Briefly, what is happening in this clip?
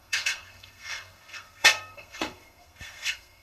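Kitchen knife knocking and scraping against a metal baking tray while cutting a cake: a few sharp clinks.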